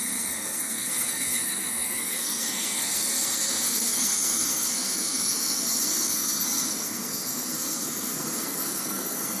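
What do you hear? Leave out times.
Hospital helicopter running up for take-off.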